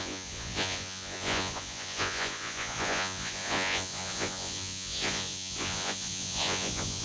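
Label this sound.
footsteps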